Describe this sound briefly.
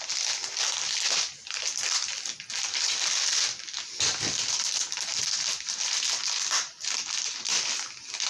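Packaging crinkling and rustling in irregular bursts as toy-kit parts are handled.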